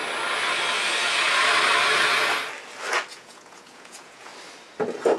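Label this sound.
drill bit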